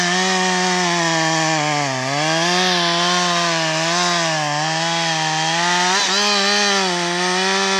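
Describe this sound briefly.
Two-stroke chainsaw running at high revs while cutting into a felled beech trunk.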